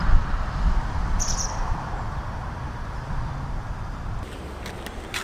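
Outdoor ambience: a low, fluctuating rumble, with a single short high bird chirp about a second in and a few sharp clicks near the end.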